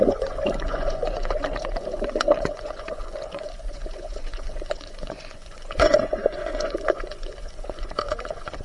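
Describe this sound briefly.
Muffled underwater sound picked up by a submerged camera.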